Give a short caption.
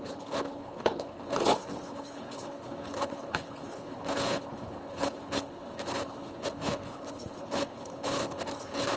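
Stacked bracelets jangling and clicking on a wrist as the hands move.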